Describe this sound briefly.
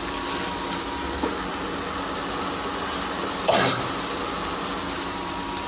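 A pan of onion and drumstick curry base cooking on an induction cooktop: a faint, steady sizzle over a steady low hum.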